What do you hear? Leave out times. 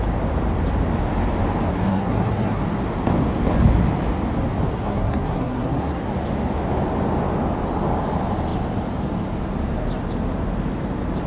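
A car driving.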